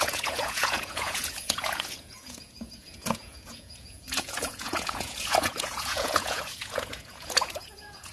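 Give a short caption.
Shallow muddy water splashing and sloshing in irregular bursts as a person wades through it and gropes with his hands in the mud, hand-fishing for catfish.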